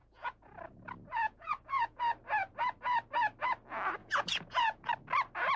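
Gray squirrel giving a long run of short, harsh barking calls, about three a second, growing louder partway through.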